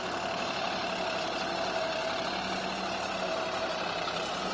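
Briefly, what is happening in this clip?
Deutz-Fahr Agromaxx 50 hp tractor's diesel engine running steadily at an even pitch while pulling a tine cultivator through dry, hard soil.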